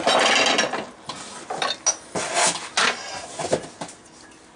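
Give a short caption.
Small metal parts and hand tools handled against an aluminium engine crankcase: scattered clicks and light knocks, with scraping strokes.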